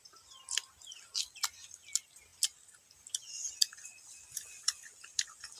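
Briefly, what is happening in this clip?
Raw green mangoes being bitten and chewed: a string of irregular, crisp crunches.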